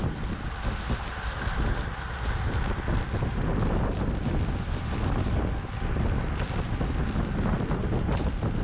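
Wind buffeting the microphone of a camera on a racing bicycle moving at speed, a steady low rumbling rush. In the second half there are faint, regular high ticks at about three a second.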